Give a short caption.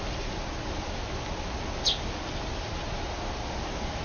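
Eurasian tree sparrows calling during a fight.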